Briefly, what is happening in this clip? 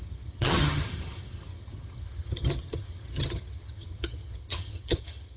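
Thuds of a person landing and stepping on a gymnastics spring floor.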